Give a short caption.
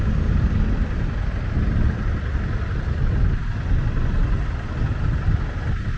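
Street traffic, cars and motorbikes passing, a steady low noise of engines and tyres.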